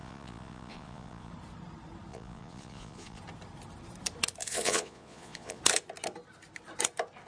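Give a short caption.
A red plastic reusable zip tie being handled and fitted around a lawnmower drive belt.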